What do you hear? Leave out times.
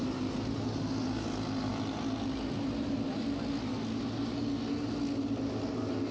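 A pack of junior sprint cars racing on a dirt oval, their engines running together in a loud, steady drone.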